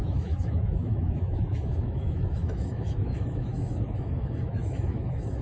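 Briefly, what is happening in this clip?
Steady low rumble of vehicle engines and road noise, heard from inside a car's cabin.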